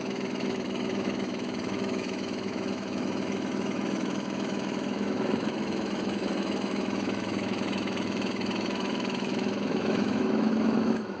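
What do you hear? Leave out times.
Scroll saw running with its blade cutting through a wooden sheet.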